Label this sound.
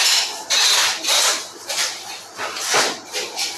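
knife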